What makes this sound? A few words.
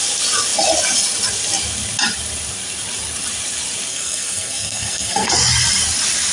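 frying food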